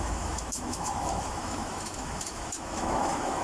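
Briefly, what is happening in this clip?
Dry kindling crackling and snapping.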